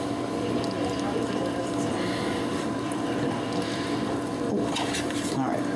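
Steady kitchen hum with faint soft handling sounds of a whole wheat tortilla being rolled up by hand around a bean filling, with a few small taps near the end.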